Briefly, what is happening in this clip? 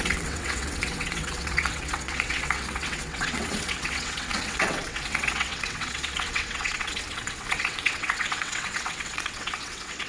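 Batter-coated banana fritters deep-frying in hot oil in a wok: a steady crackling sizzle with many small pops.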